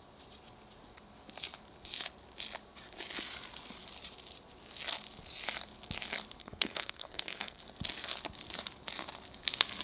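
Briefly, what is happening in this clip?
Spatula folding meringue into thick red velvet cake batter in a glass bowl.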